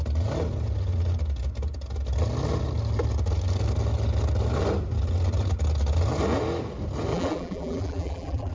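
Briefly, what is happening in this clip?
Big-block V8 in a small jet boat running with open exhaust headers, a loud rumble that is revved up and down over and over.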